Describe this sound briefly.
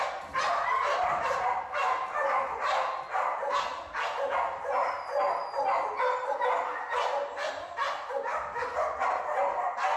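Many shelter dogs in their kennels barking at once, a continuous din of overlapping barks and yips.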